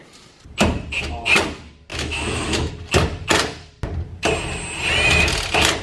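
Cordless impact wrench running lug nuts onto a car's rear wheel in three bursts of a second or two each, with a high motor whine.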